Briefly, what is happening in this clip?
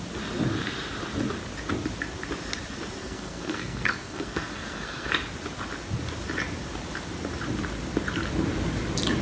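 A man biting into and chewing a sandwich in a soft bread roll: wet mouth sounds with scattered clicks and crackles.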